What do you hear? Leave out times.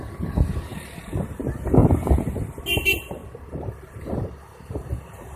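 Wind buffeting a moving microphone over road and traffic noise, with a faint steady whine throughout.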